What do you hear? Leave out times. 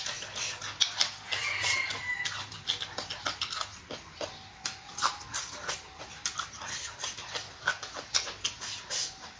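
Close-miked chewing of crunchy boiled pork intestine: wet crunches, smacks and mouth clicks coming one after another.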